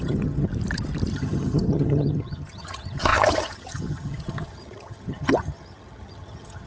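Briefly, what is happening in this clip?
Water splashing and sloshing as freshly caught fish are bled with a knife and rinsed by hand in shallow water.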